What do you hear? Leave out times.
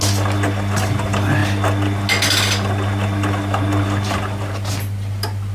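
Bosch VarioPerfect front-loading washing machine on a Cottons 40 wash: a steady motor hum as the water-filled drum turns the laundry.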